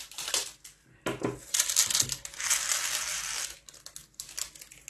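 Plastic diamond-painting drills clicking and rattling in a small plastic tray and against the drill pen: a few light clicks, then about two seconds of dense rustling rattle in the middle, then light clicks again.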